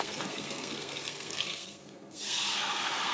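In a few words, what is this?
frying food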